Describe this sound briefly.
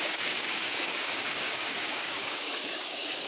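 Small rocky forest stream rushing and splashing over stones in little cascades, a steady water rush.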